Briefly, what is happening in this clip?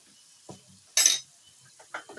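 Mostly quiet, with a few faint clicks and knocks of a steel spoon against a ceramic bowl as salt and black pepper are added to a raw egg.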